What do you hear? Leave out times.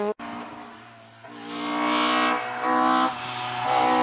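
Rally cars at full speed, one after another, engines revving hard with the pitch climbing and dropping at each gear change as they approach and pass. The sound breaks off abruptly several times as one car's clip cuts to the next.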